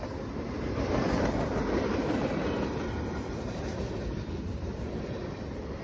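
Freight cars of a CSX manifest train rolling past close by: a steady rumble and clatter of steel wheels on the rails, swelling about half a second in.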